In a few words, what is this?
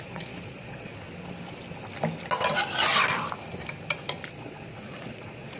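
spoon stirring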